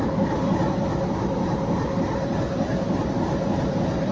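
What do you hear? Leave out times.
Diesel-electric locomotive engine idling, heard in the cab.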